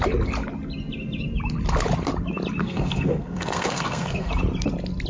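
A bird chirping in short, repeated notes, mixed with scattered sharp knocks and handling sounds.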